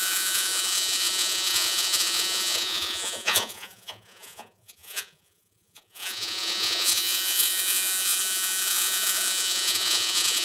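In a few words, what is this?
table saw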